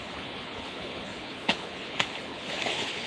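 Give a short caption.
Weeds and undergrowth being cleared by hand.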